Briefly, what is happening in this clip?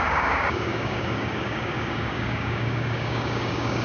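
Road traffic: cars driving past on the street below one after another.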